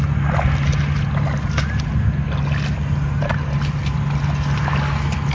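Bare feet wading through shallow floodwater and mud, with scattered small splashes. Underneath is a steady low hum, and a few short faint rising chirps come and go.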